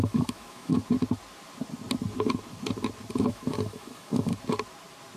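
Young long-tailed macaque chewing food: irregular bursts of munching with small mouth clicks, stopping near the end.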